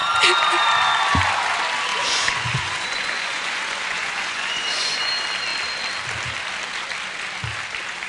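Audience applauding, loudest about half a second in and slowly fading away.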